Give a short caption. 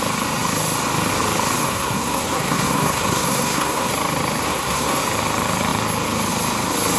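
Airbus H135 air-ambulance helicopter running on the ground with its rotor turning ahead of take-off: a steady turbine and rotor noise with a thin high-pitched whine.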